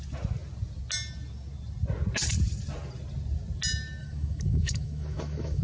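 A .25-calibre Edgun Leshiy 2 PCP air rifle firing three sharp shots about two and a half seconds apart. After each of the first two, about a second and a half later, comes the short metallic ding of the pellet striking a steel target. A low wind rumble runs underneath.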